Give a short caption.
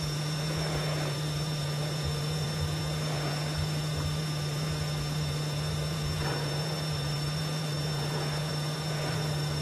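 Steady low electrical hum over faint hiss.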